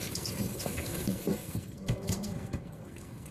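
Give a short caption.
Kitchen tap water running into a stainless steel colander of shredded cucumber in a metal sink as it is rinsed by hand.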